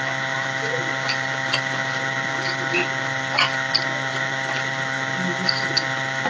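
Fingers mixing rice on a stainless steel plate, with scattered soft clicks and taps, the sharpest about halfway through, over a steady background hum.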